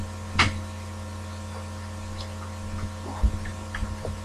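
Steady electrical mains hum, with a sharp click about half a second in and a few soft knocks later on.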